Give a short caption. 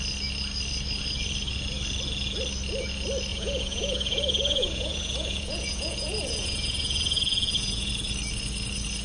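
Night insects, crickets, chirping in a regular repeating pattern, over a steady faint hum.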